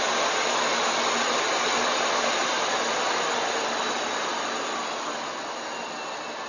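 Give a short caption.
Canister vacuum cleaner switched on with a click and spinning up to a steady running rush.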